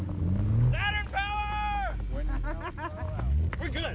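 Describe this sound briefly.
Car engines revving up and down again and again as one car tows another out of deep snow on a strap, tyres spinning and throwing snow.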